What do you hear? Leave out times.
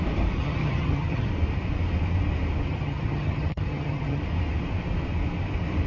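Steady running noise of an NS VIRM double-deck electric train at speed, heard inside the driver's cab: a constant low rumble with no change in pace.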